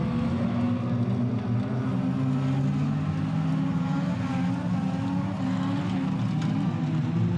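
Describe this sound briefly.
Engines of a pack of production-based autocross cars racing on a dirt track. Several engine notes overlap in a steady din, their pitch wavering up and down as the drivers work the throttle.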